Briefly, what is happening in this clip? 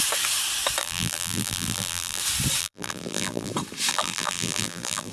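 Milk sizzling steadily as it is poured into a hot iron kadai of coconut and sugar.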